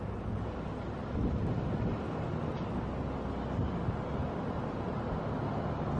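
Wind rushing and buffeting on the microphone through an open car window, over the low rumble of the car driving slowly. The gusts come and go, with a louder surge about one and a half seconds in.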